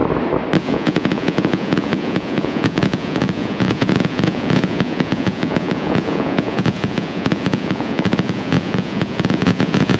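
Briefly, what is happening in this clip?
Fireworks display.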